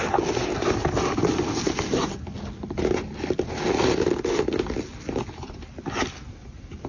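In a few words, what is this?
sneaker handling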